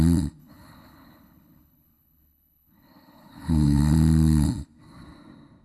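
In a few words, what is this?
dog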